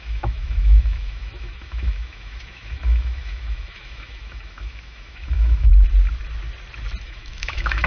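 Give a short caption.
Fishing kayak on the water: low rumbling noise of water and handling around the hull on the boat-mounted camera's microphone, coming in uneven bursts.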